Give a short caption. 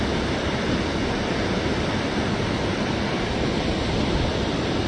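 Steady rushing of water pouring over a concrete spillway weir.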